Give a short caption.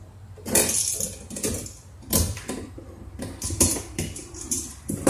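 Small metallic clicks and rattles of needle-nose pliers bending a bare copper ground wire into a loop for an outlet's ground screw, in scattered bursts.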